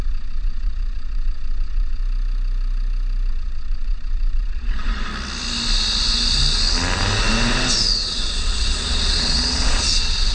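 Land Rover Defender Td5 five-cylinder turbodiesel, Stage 3 remapped and breathing through an open cone air filter, idling steadily, then revving hard from about halfway as it pulls away, with a loud high whistle from the turbo and intake. The revs drop briefly about two-thirds through, at a gear change, then climb again.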